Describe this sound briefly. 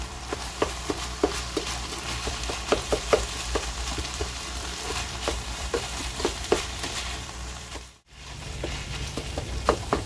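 Ground sausage meat frying in a ceramic skillet, stirred and scraped with a plastic spatula in many short scrapes and taps against the pan.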